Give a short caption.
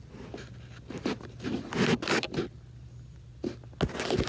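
An orange tabby cat's fur rubbing and brushing against a phone's microphone: bursts of scraping, rustling noise.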